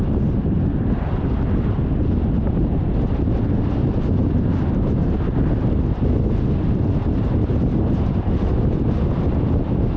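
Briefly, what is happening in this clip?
Steady road and wind noise from a car driving at highway speed, with wind rumbling on the microphone.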